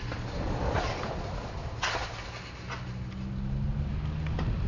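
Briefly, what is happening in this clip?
Wind buffeting the microphone over a steady low rumble.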